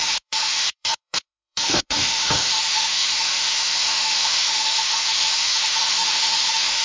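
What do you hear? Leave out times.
Prawns and olive oil frying in pans on a gas hob, a steady sizzle with a faint steady whine under it and a few light knocks of utensils.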